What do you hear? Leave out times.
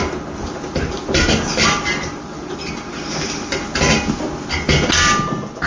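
Rubber stopper being worked and pushed into the neck of a glass carboy: a scatter of knocks and rubbing of rubber and hands against glass.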